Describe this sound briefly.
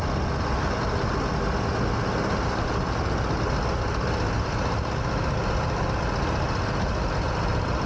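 Harley-Davidson Sport Glide's 107-cubic-inch Milwaukee-Eight V-twin running steadily as the motorcycle rides along at an even speed.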